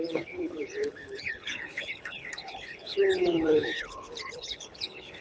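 Many small birds chirping and tweeting at once, overlapping short high calls and sweeps. A lower, louder call sounds about three seconds in.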